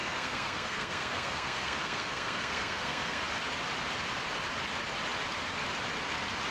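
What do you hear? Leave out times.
Hailstorm: hailstones and rain pelting roofs and the ground in a loud, steady hiss that does not let up.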